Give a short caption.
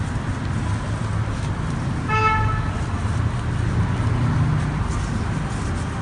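Steady low background rumble of distant traffic.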